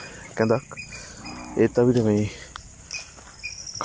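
A person speaking in a few short phrases with pauses between them, over a faint high chirring of insects.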